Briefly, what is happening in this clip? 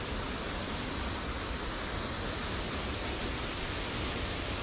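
Loud, steady rush of fast-flowing water, a mountain creek or falls, starting abruptly and holding even.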